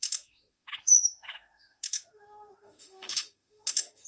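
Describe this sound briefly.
Brown-chested jungle flycatcher calling: a loose run of short, sharp, high chirps and clicks at irregular intervals.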